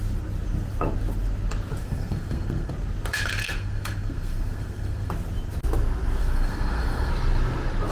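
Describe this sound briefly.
Scattered light knocks and clatters of hands, a spiked docker roller and a scraper working flatbread dough on a counter, over a steady low hum of the bakery.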